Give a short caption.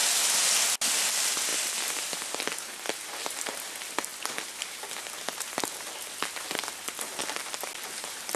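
Rain falling on wet stone cobbles.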